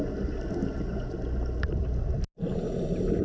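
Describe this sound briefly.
Muffled underwater rumble heard through a camera's waterproof housing.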